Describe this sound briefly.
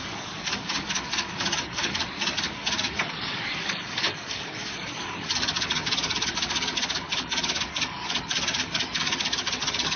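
PCB auto insertion machine running over a steady hum, clicking rapidly as it works.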